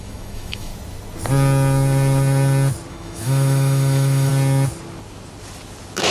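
A phone ringing: two long, steady, buzzy rings, each about a second and a half, a little over half a second apart, over a faint low hum.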